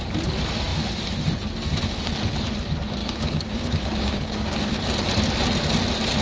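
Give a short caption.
Heavy storm surf breaking over coastal rocks, a continuous roar of rushing water, with wind buffeting the phone's microphone and rain.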